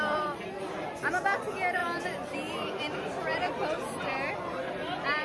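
People talking and chattering, the voices following one another throughout.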